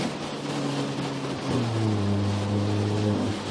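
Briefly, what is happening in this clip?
Volkswagen Polo GT TSI's turbocharged petrol engine and exhaust note heard from inside the cabin while driving, over road noise.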